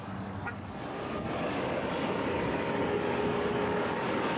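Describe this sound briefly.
Road traffic at an intersection, dominated by a heavy diesel semi truck hauling a loaded lowboy trailer.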